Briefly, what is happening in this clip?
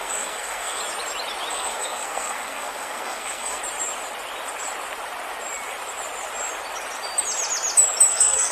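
Nature ambience.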